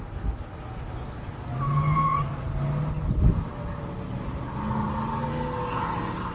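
A car passing on the nearby road, its sound sliding down in pitch, over a steady low rumble. A short high squeal comes about one and a half seconds in and a sharp thump about three seconds in.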